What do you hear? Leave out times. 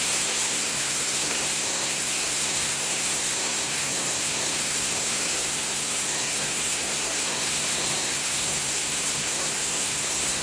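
Heavy rain pouring steadily, heard from under a corrugated metal roof.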